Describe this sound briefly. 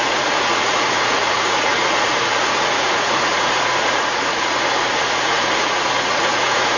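Steady, loud, even drone of a Genesis G70 running in gear on a hoist with its wheels turning, shop noise mixed in. No distinct knock stands out; the right-front clunking under test is buried in it.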